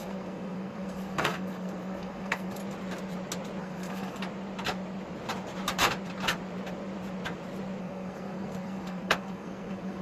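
Hands working a thin white sheet and a rusted steel mower deck on a concrete floor: scattered taps, light scrapes and rustles as the sheet is laid over the deck and shifted, with a cluster of taps about halfway through and the sharpest knock near the end. A steady low hum runs underneath.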